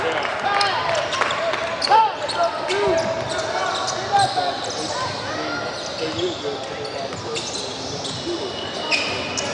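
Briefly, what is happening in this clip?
Basketball game in an echoing gym: the ball bouncing on the hardwood court, sneakers squeaking, and players and onlookers calling out.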